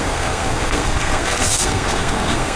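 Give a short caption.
Felt-tip marker writing on paper: soft, scratchy strokes as a word is written out by hand.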